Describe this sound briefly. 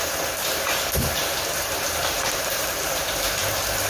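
Balls of banana batter deep-frying in oil in a frying pan: a steady crackling sizzle.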